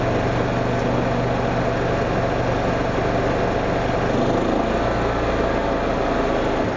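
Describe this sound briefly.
Gas engine of a 1999 Club Car DS golf cart running steadily, back in working order after a carburetor cleaning and new fuel filters cured a crank-no-start. Its governor is cranked to the maximum, so the engine runs up to its rev limit.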